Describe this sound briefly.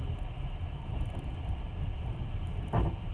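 Long-distance passenger train running along the track: a steady low rumble with sharp clacks now and then, about seven of them at irregular intervals.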